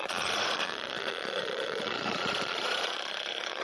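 Reciprocating saw running steadily with its blade cutting into an old roof timber, dipping briefly just after the start.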